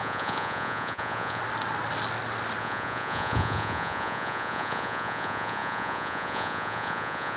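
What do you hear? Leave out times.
Stick (arc) welding on steel: the electrode arcing with a steady crackling sizzle and frequent sharp pops.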